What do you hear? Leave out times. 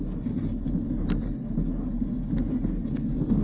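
Steady low rumble of mountain-bike tyres rolling over a rough dirt-and-gravel lane, picked up through a handlebar-mounted camera, with scattered small clicks and rattles.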